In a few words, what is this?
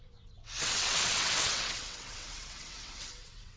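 firework igniter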